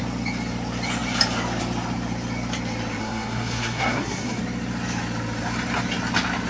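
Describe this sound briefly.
Diesel engines of a JCB 3DX backhoe loader and farm tractors running steadily, with a few faint knocks from the digging and loading.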